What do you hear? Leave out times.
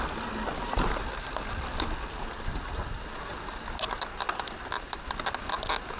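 Mountain bike rolling down a dirt and stone trail: a low tyre rumble.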